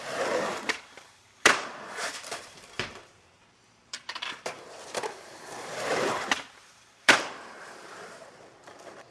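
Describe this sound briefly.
Skateboard wheels rolling over smooth concrete, the rolling noise swelling as the board passes near and fading away. Several sharp clacks of the board popping and landing on the concrete break it.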